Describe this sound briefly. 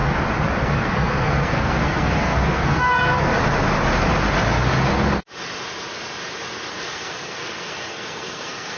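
Street traffic: a vehicle's engine rumble growing louder.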